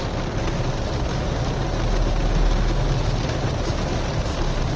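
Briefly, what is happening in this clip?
Heavy rain falling on a car's roof and windscreen, heard from inside the cabin, over the low sound of the car driving through standing floodwater.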